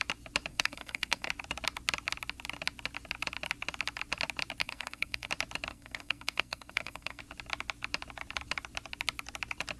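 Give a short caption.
Continuous typing on a Rama Works Kara mechanical keyboard with its case dampener installed, KTT Peach linear switches lubed with Krytox 205g0, C3 Equalz stabilizers and PBT keycaps: a steady, irregular stream of keystroke clacks.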